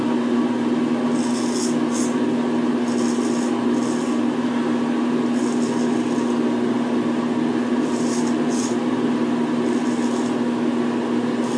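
Dovo 5/8 straight razor scraping through lathered stubble on the neck: a series of short, raspy strokes every second or two, over a steady low hum.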